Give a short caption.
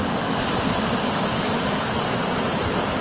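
Steady rush of a small stream cascading over volcanic rock ledges into the sea, mixed with waves washing over the rocks.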